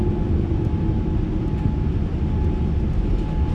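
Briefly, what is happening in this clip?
Cabin noise of a Boeing 787-10 rolling on the ground after landing: a steady low rumble with a thin steady whine over it and a few short knocks spread through it.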